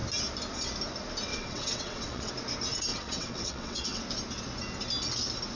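Wind chimes tinkling irregularly in the wind: many light, high-pitched strikes at uneven intervals, some ringing briefly.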